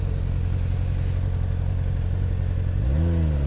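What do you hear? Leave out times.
Motorcycle engine heard from the rider's seat, cruising at a steady engine speed.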